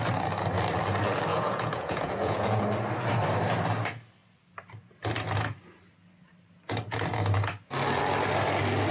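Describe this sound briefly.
Hornby Class 142 Pacer OO gauge model's motor and drive wheels running along the track with a rough mechanical buzz. It cuts out to silence several times and starts again, the stalling of a poor electrical pickup, with drive wheels that run rough.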